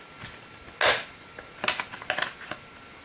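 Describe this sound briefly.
Hard plastic battery-pack case clicking and cracking as it is squeezed in tongue-and-groove pliers, the glued seam breaking open.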